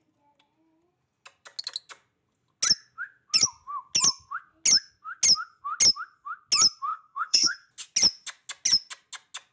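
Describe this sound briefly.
A lovebird and a budgerigar calling.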